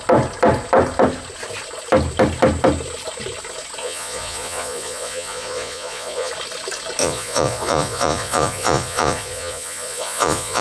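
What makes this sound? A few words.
hammer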